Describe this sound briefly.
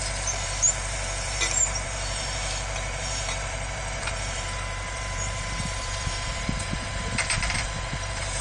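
Tractor engine running steadily under load, driving a hydraulic timber crane and grapple that tears shrubs out by the roots.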